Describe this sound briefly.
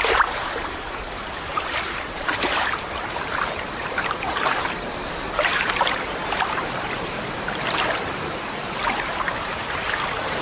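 Ocean surf: a steady wash of water broken by frequent short splashes of breaking waves.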